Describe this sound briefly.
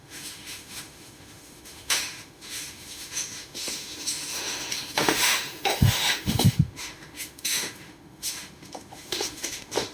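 Folding treadmill being assembled by hand: scattered knocks and clicks of its metal and plastic frame parts being moved and fitted.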